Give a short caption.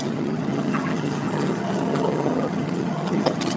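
Steady low rumble of a motor vehicle running.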